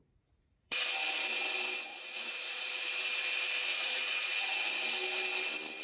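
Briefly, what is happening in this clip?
Milling machine end mill cutting a block of cast aluminium, refacing its sides: a steady machine whine under the hiss of the cut.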